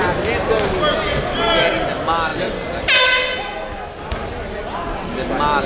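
A single short, loud horn blast about three seconds in, the ring's timing horn signalling the start of the round, over voices and shouts around the ring.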